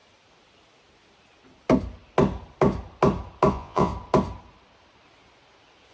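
Seven sharp blows of a hand striking tool on wood, evenly spaced at about two and a half a second, each with a brief ring.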